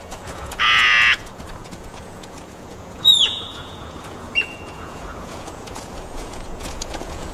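Three short animal calls: a harsh, buzzy call about half a second in, then a high whistled call that drops sharply in pitch and holds briefly, and a short higher note about four and a half seconds in.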